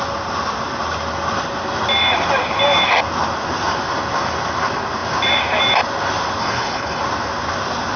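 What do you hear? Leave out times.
Freight cars rolling past on jointed steel rails, a steady rumble and clatter of wheels.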